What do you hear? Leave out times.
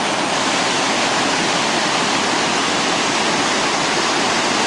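Loud, steady rush of river water pouring over a concrete weir and churning into white water below it.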